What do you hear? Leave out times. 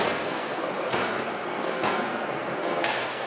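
6-tonne bridge-type electro-hydraulic open-die forging hammer striking a red-hot billet to draw it out.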